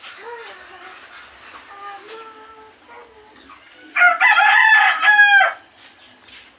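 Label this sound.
rooster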